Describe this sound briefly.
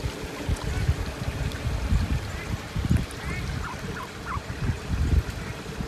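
Shallow lake water lapping and trickling among rocks, with irregular gusts of wind rumbling on the microphone.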